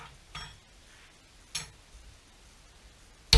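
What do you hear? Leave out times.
Scattered light clicks and knocks.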